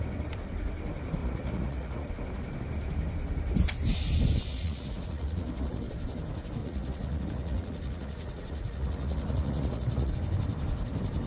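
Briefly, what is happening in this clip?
The Ghan's NR class diesel-electric locomotives idling with a steady low engine rumble.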